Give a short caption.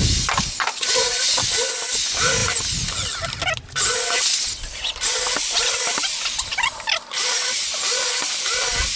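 Electric drill boring holes into the wooden top panel of a subwoofer cabinet, running in long spurts with a couple of short pauses between holes.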